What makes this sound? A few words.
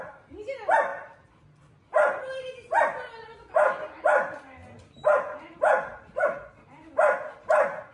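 dog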